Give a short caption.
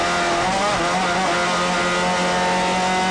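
Race-prepared Honda four-cylinder engine of a Honda Challenge H4 race car, heard from inside the cabin, running hard at high revs.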